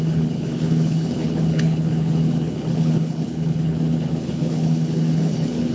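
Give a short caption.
ATR 42 twin-turboprop engines at takeoff power, heard from inside the cabin beside the wing during the takeoff roll. A loud, steady low propeller drone that wavers slowly, over a deep rumble.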